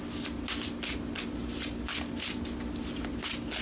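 A deck of tarot cards being shuffled by hand: a quiet run of short, irregular card clicks and slaps over a faint steady hum.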